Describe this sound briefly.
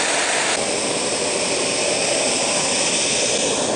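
Turbojet of a large radio-controlled model jet (about 18 kg thrust) running.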